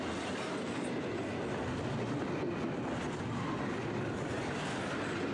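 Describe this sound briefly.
Double-stack container train of loaded well cars rolling steadily past at close range: a continuous rumble and rattle of wheels on rail, with a sharp click from the wheels now and then.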